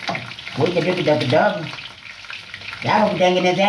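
A man's voice singing wordlessly to himself in long, bending notes. It pauses midway and comes back louder near the end. Underneath is a steady faint sizzle of frying food.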